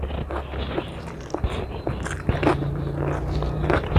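Close-miked chewing of a mouthful of food, with irregular wet mouth clicks, then a sharp crunchy bite into a potato chip about four seconds in.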